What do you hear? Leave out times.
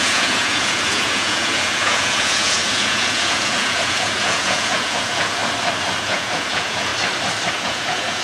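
Steam locomotive pulling its train away, steam hissing over the running noise of the train, the whole sound slowly fading as it moves off.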